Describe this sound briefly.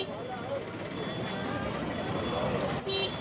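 Electric rickshaw horn tooting.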